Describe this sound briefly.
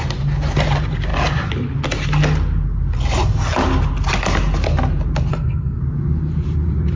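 A cardboard product box and its plastic tray being handled: scraping and rustling with scattered sharp clicks and snaps as the box flap is pulled open and the tray slid out.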